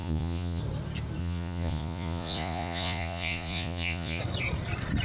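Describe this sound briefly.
Roadside ambience: a steady low traffic rumble.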